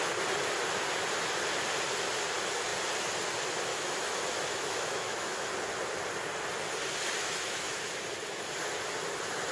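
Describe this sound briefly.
Ocean surf breaking onto a sandy beach.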